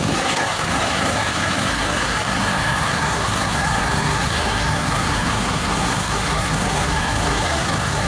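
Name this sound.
generator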